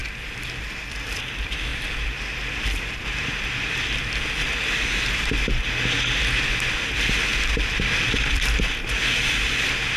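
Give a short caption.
Skis hissing and scraping over groomed snow on a fast downhill run, with wind buffeting the microphone in irregular low thumps.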